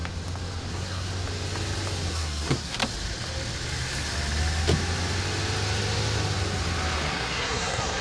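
A police car's engine running, with sharp knocks about two and a half seconds in and again about four and a half seconds in as car doors are shut.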